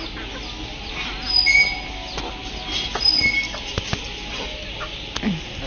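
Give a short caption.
Scattered, faint clucking of free-ranging village chickens, with a few short high chirps now and then.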